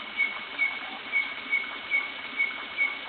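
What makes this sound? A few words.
animal call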